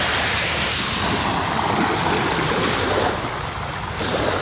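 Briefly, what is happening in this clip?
Small waves washing up onto the shore: a steady rush of surf that swells and eases.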